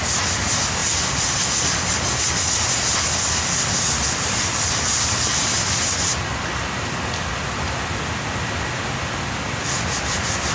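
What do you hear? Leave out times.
Sandpaper on a sanding block being rubbed back and forth by hand over cured body filler on a vehicle fender, shaping the putty.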